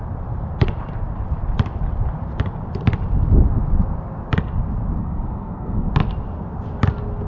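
Basketball bouncing on an outdoor asphalt court: sharp single bounces about a second apart, irregular, seven in all, over a steady low rumble of wind on the microphone.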